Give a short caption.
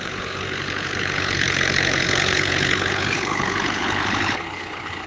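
Ghazi tractor's diesel engine running steadily under load as its front blade pushes soil.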